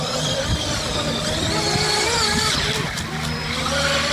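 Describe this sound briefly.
Brushless electric RC boats running fast on a lake, their motors whining in pitch lines that rise and fall as the boats speed up, turn and pass.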